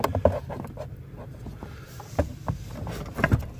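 A new blower motor being worked up into its housing under a car's dash: scattered light knocks, clicks and scrapes as it bumps against the housing and surrounding parts.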